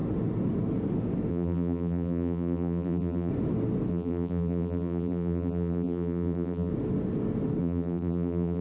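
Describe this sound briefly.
Cabin noise of a Boeing 737-500 in flight, heard from a window seat over the wing: a steady rush of airflow and the CFM56-3 turbofans running.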